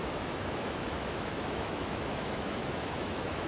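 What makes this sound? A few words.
waterfall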